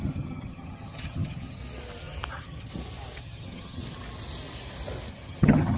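A lit ground firework hissing and sputtering on the pavement as it burns, with a sudden loud thump about five and a half seconds in.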